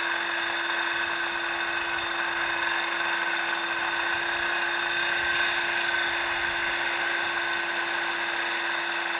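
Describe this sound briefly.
Worm-drive circular saw with a diamond blade running and cutting concrete steadily, a loud high-pitched whine, over the steady hum of a shop vacuum pulling the dust through a shroud on the saw.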